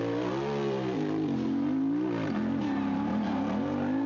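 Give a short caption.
Off-road race buggy's engine revving hard on a steep dirt hill climb, the revs surging up and down over and over as the throttle is worked and the tyres dig for grip.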